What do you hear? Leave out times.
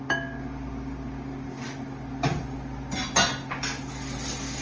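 Scattered clinks and knocks of dishes and utensils on a kitchen counter as bowls of noodles are plated, over a steady low hum.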